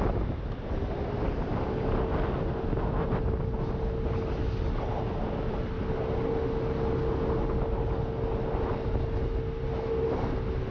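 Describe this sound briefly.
Wind buffeting the microphone while riding an Aprilia SXR 50 scooter. Under the wind.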